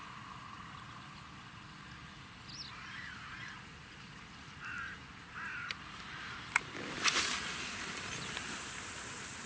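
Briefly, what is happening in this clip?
Birds calling faintly on and off, in short separate calls.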